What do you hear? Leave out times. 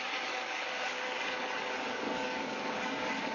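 Air ambulance helicopter, a Eurocopter AS365 Dauphin, taking off and climbing away overhead. A steady turbine whine runs over loud rotor noise.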